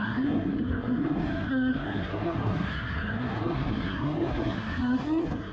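Toyota GR Supra doing donuts: the engine revs rise and fall about once a second over the screech of spinning tyres. The sound fades out near the end.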